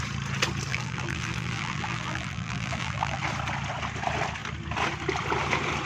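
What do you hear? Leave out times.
Water splashing and dripping as a scoop net of live tilapia and water-filled plastic bags are lifted and handled, with scattered sharp knocks.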